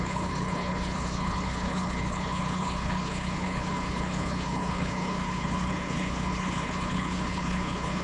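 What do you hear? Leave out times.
An engine running steadily at a constant speed, with a low hum and a high whine over it.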